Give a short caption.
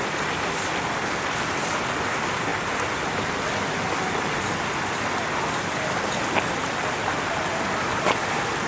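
Steady, even hiss of outdoor background noise.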